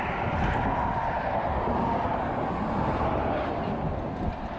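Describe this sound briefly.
Road traffic.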